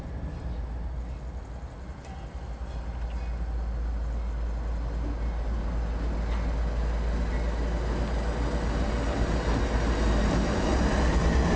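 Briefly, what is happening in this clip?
CSX diesel-electric freight locomotives approaching and passing close by at a grade crossing.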